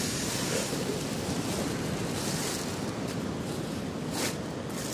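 Sea surf washing onto a beach in a steady hiss that swells now and then, with wind blowing on the microphone.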